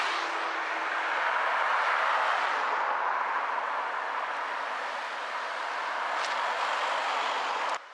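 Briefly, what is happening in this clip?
Road traffic passing on a busy road: cars, a van and a motorcycle going by in turn, the noise swelling and easing as each one passes.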